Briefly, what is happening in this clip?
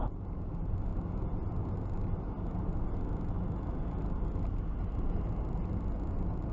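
Steady road and tyre noise of a car driving at motorway speed, heard from inside the cabin.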